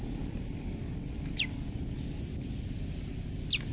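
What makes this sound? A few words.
tailorbird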